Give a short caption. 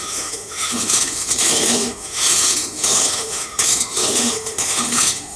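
Metal spatula scraping and stirring against the inside of a steel kadai of hot mustard oil, in repeated irregular strokes.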